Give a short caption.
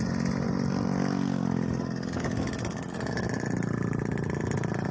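Motorcycle engine running at road speed, heard from the rider's seat with rushing wind.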